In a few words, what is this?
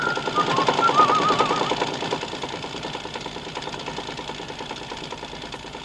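truck engine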